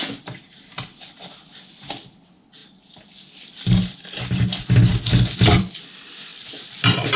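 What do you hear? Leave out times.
Filleting knife working on a scaled corvina on a wooden cutting board: irregular scrapes and knocks of the blade and the fish against the board.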